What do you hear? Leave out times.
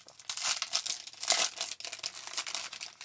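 Foil wrapper of an Upper Deck Allure hockey card pack being torn open and crinkled by hand.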